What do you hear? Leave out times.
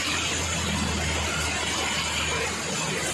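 Steady heavy rain falling.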